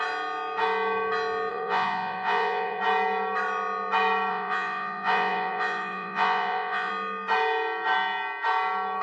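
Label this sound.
church bell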